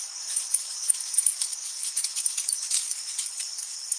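A dog nosing and chewing in the grass, with light, quick metallic jingling and ticking over a steady high chirring of insects.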